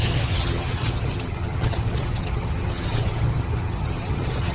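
Steady low electrical hum under an even hiss, with no distinct events.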